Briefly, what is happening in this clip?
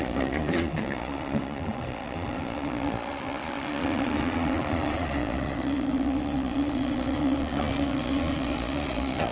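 A JCB crawler excavator's diesel engine running with a steady drone, mixed with clanking of steel tracks and scattered sharp knocks of rock.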